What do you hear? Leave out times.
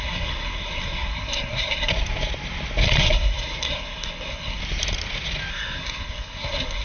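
Bicycle ride heard from a handlebar-mounted camera, played back at 150% speed: steady wind buffeting on the microphone and rumble from the ride.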